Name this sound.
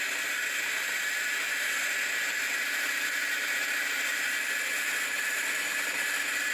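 hand mixer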